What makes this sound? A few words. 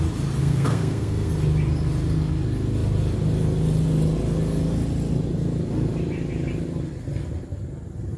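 vehicle engine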